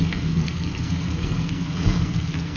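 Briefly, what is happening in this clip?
Scallops and chorizo slices sizzling steadily in oil and garlic butter in a non-stick frying pan, with fine crackles throughout.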